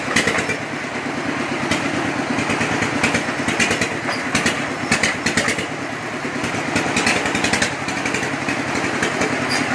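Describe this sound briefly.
Single-cylinder horizontal diesel engine of a công nông farm truck running steadily, a fast even beat with scattered clanks and clatter from the bare chassis as it drives slowly.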